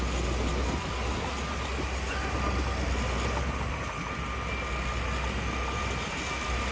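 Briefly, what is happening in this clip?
Bulldozer's diesel engine running with a steady low rumble, while its reversing alarm beeps repeatedly at an even rate.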